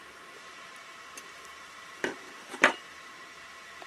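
Two short clicks about half a second apart from a steel pick working the cut end of bicycle brake cable housing, over faint room hiss.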